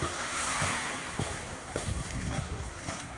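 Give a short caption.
A car driving past.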